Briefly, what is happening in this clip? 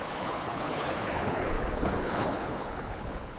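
Small surf waves washing up and draining back on a sandy beach, with wind buffeting the microphone.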